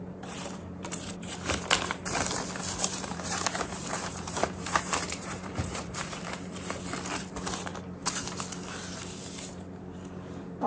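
Paper rustling and crinkling in short, irregular bursts as sheets of card are handled.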